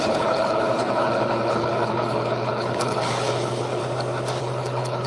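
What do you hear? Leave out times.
Volvo B9TL double-decker bus heard from inside the passenger saloon: its nine-litre six-cylinder diesel runs, its pitch rising and falling as the bus drives. Several short hisses of compressed air come from the bus's air system.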